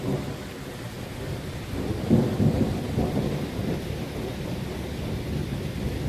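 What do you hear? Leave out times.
Thunder rumbling.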